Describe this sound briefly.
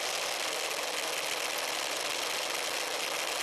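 Electric motor and propeller of an FPV model aircraft running steadily in flight, a loud even noise mixed with wind rush, heard through the aircraft's onboard camera microphone.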